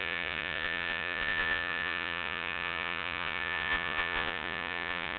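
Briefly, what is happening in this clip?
F-4 Phantom's twin J79 turbojets at taxi power: a steady whine over a hiss of jet noise, with no let-up. Heard through dull, narrow videotape audio.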